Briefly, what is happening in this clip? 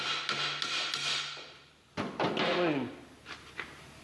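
Pneumatic air hammer driving rivets through new brake lining, in several bursts that rise in pitch as the tool comes up to speed.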